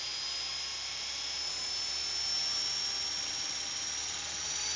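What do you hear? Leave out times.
Radio-controlled model helicopter spooling up.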